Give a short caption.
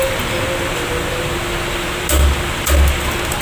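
Water splashing and dripping as raw crabs are washed by hand in a basin of water and lifted out.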